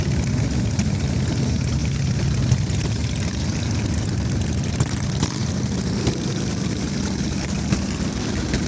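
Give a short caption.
A long procession of cruiser and touring motorcycles riding slowly past one after another, their engines running at low speed in a steady, overlapping drone with no let-up.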